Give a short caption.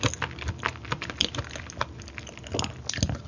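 Close-miked wet chewing and mouth smacking of someone eating raw beef tartare (yukhoe) and raw beef cubes, with many quick irregular smacks and clicks and a few short pauses.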